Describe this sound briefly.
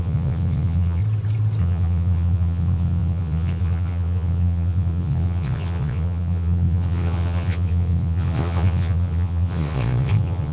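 Tiller-steered outboard motor on an aluminium tinny running at low revs while the boat moves slowly, a steady low hum.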